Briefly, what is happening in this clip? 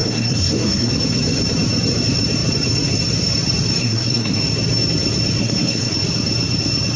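Steady high-pitched drone of forest insects, two unbroken tones over a constant low rumble.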